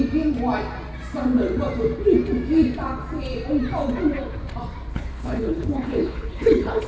新興公園, Beitou District - Glove puppetry